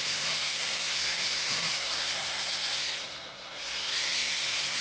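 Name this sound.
robot motor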